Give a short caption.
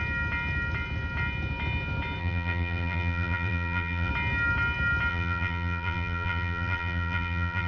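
Level-crossing warning bells ringing in a fast even rhythm over a steady low rumble.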